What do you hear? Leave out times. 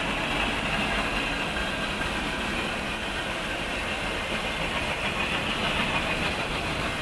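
Mixed freight train rolling past, a steady rumble of its cars' wheels on the rails, picked up by a dashcam microphone.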